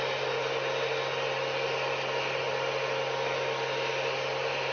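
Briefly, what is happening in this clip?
3D printer's cooling fans running with a steady, constant whirring hum.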